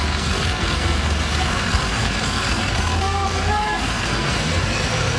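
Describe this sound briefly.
Lifted Ford F-250 Super Duty on tractor tires wading through deep water: the engine works under load, its low rumble rising and falling with the throttle, over constant splashing and churning of water thrown by the tires.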